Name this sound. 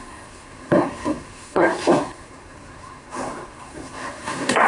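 wood handling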